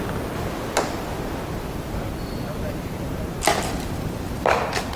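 Three short, sharp knocks a few seconds apart, the last and loudest near the end, over faint outdoor background.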